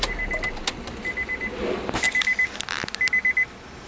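Honda Fit Hybrid's cabin warning chime beeping: a quick run of four high pips, repeating about once a second, with a few sharp clicks between. A low steady hum stops about half a second in.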